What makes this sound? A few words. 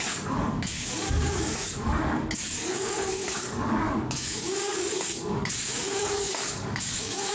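spray gun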